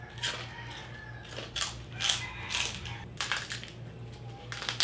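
Crunching of crispy roast-pig (lechon) skin as several people bite and chew it, a string of short, sharp crunches at uneven intervals.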